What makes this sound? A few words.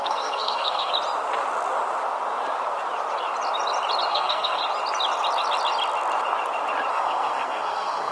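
bird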